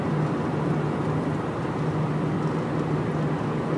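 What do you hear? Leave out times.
Steady road and engine noise inside a car cruising on a highway.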